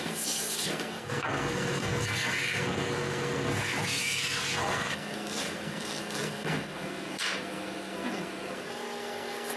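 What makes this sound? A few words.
wood rubbing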